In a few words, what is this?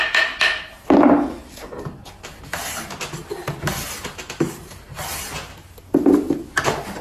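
hand plane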